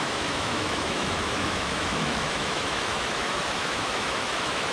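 Water pouring over a low concrete weir in a steady rush.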